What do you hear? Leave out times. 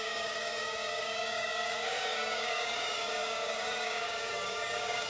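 Racing quadcopter's four Emax MT2204 2300KV brushless motors spinning Gemfan 5x3 three-blade props in flight: a continuous layered whine whose pitch rises and falls with the throttle.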